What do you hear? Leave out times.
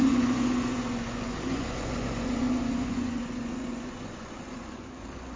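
Heuliez GX 127 diesel city bus driving past close by, its engine a steady low drone.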